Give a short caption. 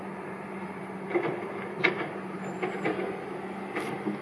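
Distant road traffic: a steady hum from the cars on the road below, with several sharp clicks and knocks scattered through.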